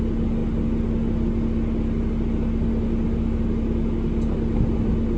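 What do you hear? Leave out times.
Heavy truck's diesel engine idling steadily, with a constant low hum, heard from inside the cab.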